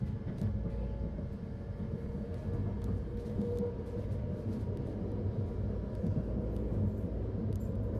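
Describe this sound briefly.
Electric commuter train running on the rails, a steady rumble with scattered small clicks.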